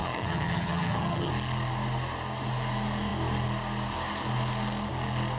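Monster truck's supercharged big-block V8 engine running loud and fairly steady.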